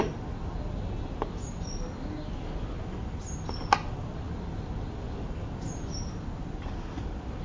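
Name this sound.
bird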